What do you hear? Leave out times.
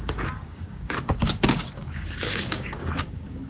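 Tarot cards of fairly thick cardstock handled one by one.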